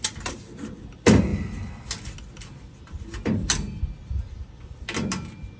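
A few sharp knocks and clanks in a workshop, the loudest about a second in, with others near the middle and near the end.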